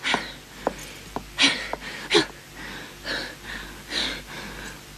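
A woman's heavy breathing: about five noisy breaths, roughly a second apart, with a couple of light clicks between them.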